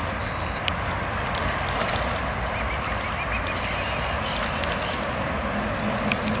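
Mute swans and ducks dabbling and pecking at floating greens on a pond, with soft water noise and small clicks over a steady background rush. Two brief high chirps come about a second in and again near the end, and a low hum joins near the end.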